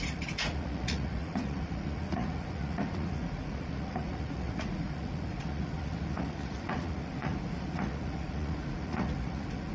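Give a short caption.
Kitchen clatter of dishes, glasses and cutlery clinking and knocking over a steady low hum.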